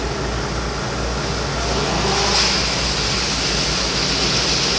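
Steady background rumble and hiss, with a constant low hum and no distinct knocks or clicks.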